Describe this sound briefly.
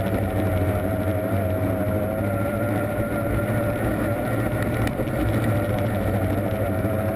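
Formula 1 racing powerboat's outboard engine running hard at sustained high revs, heard on board, its pitch wavering slightly as it runs.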